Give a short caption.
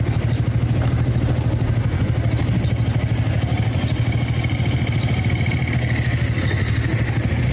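Small motor scooter engine running steadily at low revs as the scooter is ridden slowly down a steep ramp.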